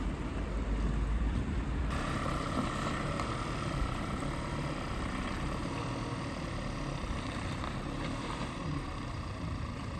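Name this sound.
van engine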